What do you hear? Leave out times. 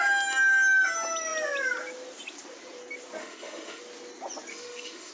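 Chicks peeping in quick, high, falling cheeps while they peck at rice on concrete, with many quick taps.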